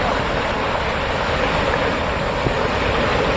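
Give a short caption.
Shallow creek water rushing steadily over a low weir.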